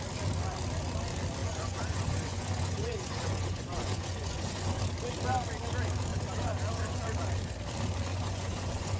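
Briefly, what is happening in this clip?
Engines idling with a steady low hum under the chatter of many voices at a drag strip.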